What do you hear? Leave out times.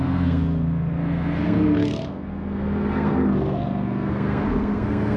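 A string of sports cars driving past one after another, engines accelerating and revving, with pitch changing as each car passes and shifts.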